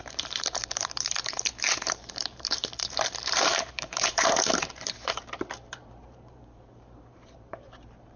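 A trading-card pack's wrapper being torn open and crumpled: a run of crackling crinkles that stops about five and a half seconds in.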